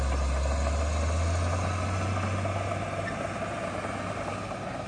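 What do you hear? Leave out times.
Heavy diesel earthmoving machinery running under load, its engine note stepping up and down.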